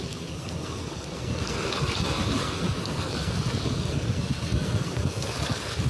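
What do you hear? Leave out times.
Small sea waves washing and splashing against a low concrete wall at the shoreline, with wind on the microphone.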